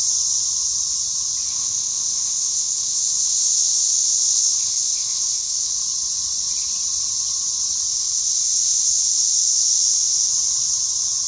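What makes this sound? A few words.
cicada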